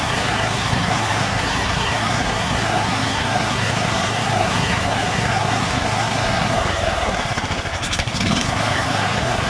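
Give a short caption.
Craftsman 20 hp lawn tractor engine running steadily with its shroud off.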